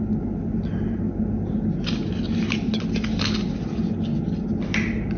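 Small plastic accessories and packaging being handled: scattered clicks and rustles over a steady low hum.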